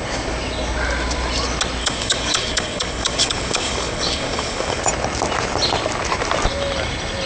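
A puppy's claws clicking on concrete as it walks: a quick, even run of about ten sharp clicks, then a looser, fainter run a second later.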